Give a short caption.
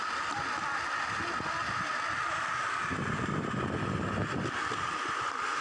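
Steel wheels of a rail trolley (eskit) rolling fast along the track, a steady rumble with a constant high hum.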